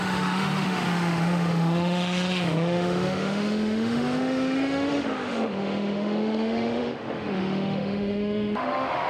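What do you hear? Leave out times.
Historic rally cars, among them an Audi Quattro and a Ford Escort, driven hard on a special stage one after another.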